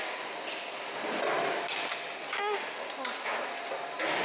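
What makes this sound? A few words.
knocks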